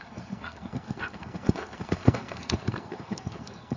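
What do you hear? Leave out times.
Horses' hoofbeats on the sand footing of a riding arena, an irregular run of dull knocks from horses being ridden past.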